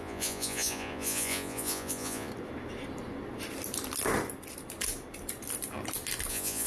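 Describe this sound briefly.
Clear plastic shrink wrap being torn and peeled off a cardboard box, crinkling and crackling throughout.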